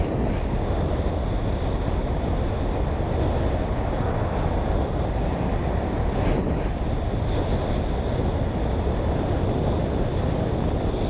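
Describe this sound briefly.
Loud wind rushing over the microphone on a triathlon bike descending at speed, with a steady high-pitched whine under it and a few faint knocks.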